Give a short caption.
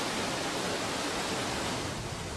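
Stream water rushing over rocks and falls in a steep rocky gorge, a steady hiss of white water.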